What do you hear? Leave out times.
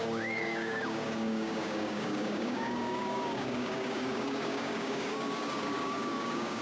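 Light Limited Super Stock pulling tractor's turbocharged diesel engine at full throttle, dragging a weight-transfer sled. It runs loud and steady.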